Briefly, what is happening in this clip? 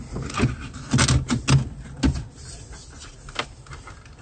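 Plastic shift-gate bezel being lifted off a Jeep Cherokee's center console and handled: light clicks, scrapes and rubbing of plastic trim.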